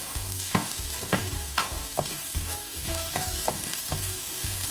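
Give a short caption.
Diced onion and julienned ginger sizzling in hot oil in a nonstick pan, with a steady hiss, while a wooden spatula stirs them and clicks and scrapes against the pan many times.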